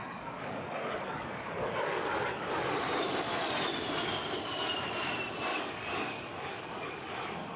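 A-10 Warthog jet passing low overhead, its twin turbofan engines giving a roar that swells about one and a half seconds in and then eases off, with a high whine that falls in pitch as it goes by.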